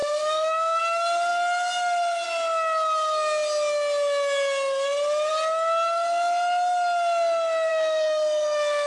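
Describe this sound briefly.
Federal Signal 2001-SRN rotating electromechanical outdoor warning siren sounding the attack signal used for a tornado warning, here as a test.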